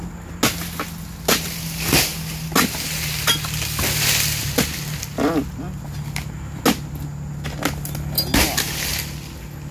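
Long-handled oil palm harvesting chisel (dodos) striking and cutting into palm frond bases: a series of sharp, irregularly spaced strikes.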